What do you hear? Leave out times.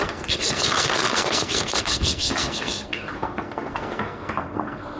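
Plastic bag of cat treats crinkling and rattling as it is handled and shaken.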